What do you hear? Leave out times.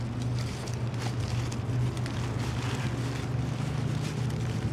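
Paper sleeves and rose stems crinkling and rustling as a bunch of roses is handled, in irregular crackles, over a steady low hum.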